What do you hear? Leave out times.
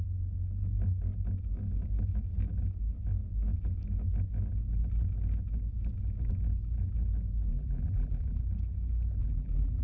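Snowmobile running at a steady cruising speed, heard from on board: a loud, unbroken low rumble of engine and track.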